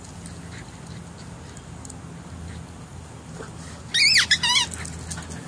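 A rubber squeaky ball squeaked twice in quick succession in a dog's mouth about three and a half seconds in, two high, wavering squeals that fall in pitch, over a faint steady low hum.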